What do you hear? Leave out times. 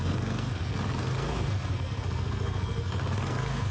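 Small motorcycle engine running, with the revs rising and falling.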